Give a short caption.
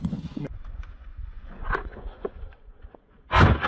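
Two shotgun shots.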